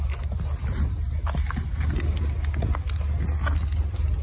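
A hand digging and pressing into wet mud, giving faint wet crunching and scattered small clicks.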